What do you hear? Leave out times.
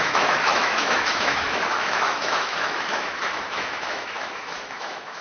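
Audience applauding.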